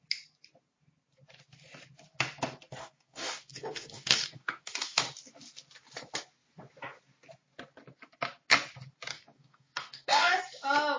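Cardboard hockey card box being opened by hand and a metal tin slid out of it: a run of short crackles, scrapes and taps. A voice starts speaking near the end.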